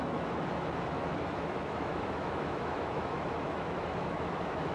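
Two-car KiHa 40 diesel railcar train pulling away, its engine running steadily under an even hiss of noise.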